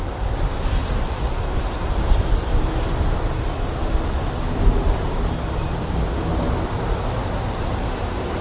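Train rolling past, the cars' wheels on the rails making a steady rumble.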